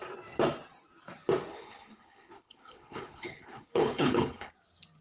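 Knocks and clanks from the metal pump casing of a 1 HP V-Guard water pump motor as it is worked loose and pulled open to reach the impeller: a couple of single knocks, then a quick cluster of loud knocks about four seconds in.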